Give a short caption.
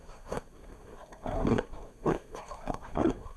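Frozen ice balls being bitten and chewed: a dense, uneven run of sharp crunches and cracks.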